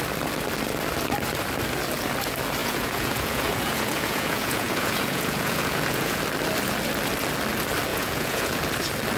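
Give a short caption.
Heavy rain falling, an even hiss.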